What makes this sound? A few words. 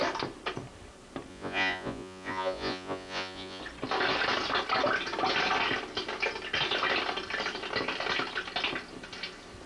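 cat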